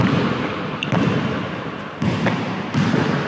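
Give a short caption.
Basketball dribbled and bounced on a hardwood gym floor, each bounce echoing in the large hall, with a few short sneaker squeaks.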